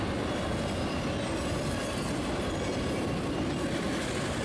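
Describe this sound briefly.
Freight train of autorack cars rolling past close by: a loud, unbroken rumble and clatter of steel wheels on rail.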